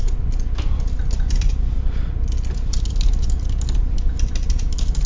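Typing on a computer keyboard: quick, irregular runs of keystroke clicks, over a low steady hum.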